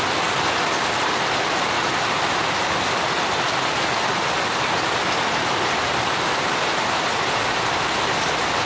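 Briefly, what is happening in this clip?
Steady rain falling, an even hiss with no separate drops standing out.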